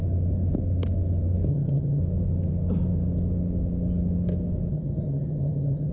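A softball bat striking a pitched softball with a sharp crack about a second in, sending it up as a high fly ball, over a steady low hum; a few fainter ticks follow later.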